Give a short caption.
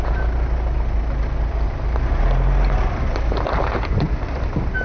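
Volkswagen Amarok pickup driving slowly over a leaf-strewn forest track.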